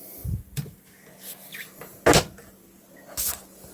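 Caravan fridge door being pushed shut: a soft thud about half a second in, then a single sharp knock a little after two seconds.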